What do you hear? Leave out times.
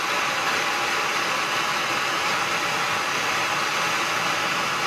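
Hand-held propane torch burning with a steady hiss, its flame heating the pine-pitch glue on a knife handle.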